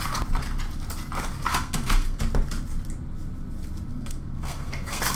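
Cardboard card boxes and packs being handled and set down on a glass counter: scattered light taps and clicks, with a stretch of rustling about four and a half seconds in.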